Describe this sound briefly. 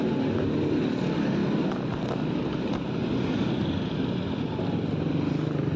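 Motorcycle engine running on the move, its pitch rising and falling with the throttle, over a steady rush of wind noise.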